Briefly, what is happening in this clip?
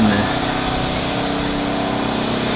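Steady low mechanical hum at a constant pitch, engine-like, unchanging throughout.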